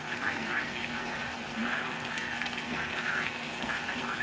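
Heavy hurricane rain pouring down steadily, with a string of short, high calls repeating every fraction of a second over it.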